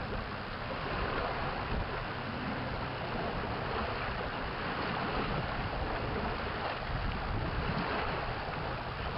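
Steady wind and river-water noise, even throughout, with no distinct motor whine from the small electric crawler.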